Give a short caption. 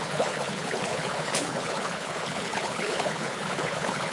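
Steady rush of running water from a stream, with a few faint clicks now and then.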